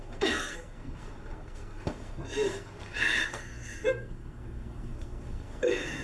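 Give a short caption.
A woman crying: short sobs, sniffs and gasping breaths, about seven of them, each brief, some with a short wavering voiced cry.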